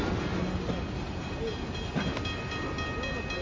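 Covered hopper wagons of a freight train rolling slowly past: a steady low rumble of wheels on track, with a few sharp clacks over the rail joints and a thin high wheel squeal starting about two seconds in.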